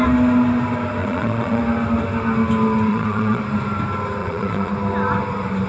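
Tram's electric traction motor whining steadily over the rumble of wheels on rails, heard from inside the car. The whine slowly falls in pitch as the tram eases off speed.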